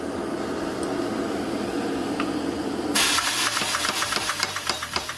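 Power hammer running with a steady mechanical drone and hiss. A little past halfway its ram begins striking hot steel on the dies in rapid, even blows, several a second.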